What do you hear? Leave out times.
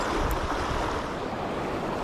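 Fast river current rushing steadily, with wind buffeting the microphone.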